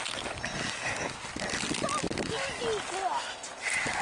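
Handling noise on a body-worn camera during a struggle: clothing rubbing and knocking against the microphone, with scuffing steps. A few brief, faint voice fragments come through from about halfway in.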